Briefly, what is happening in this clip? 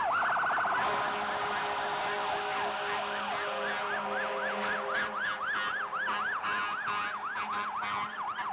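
Several fire engine and rescue truck sirens sound at once, their fast rising-and-falling wails overlapping. A few slower falling glides and steady tones run beneath them.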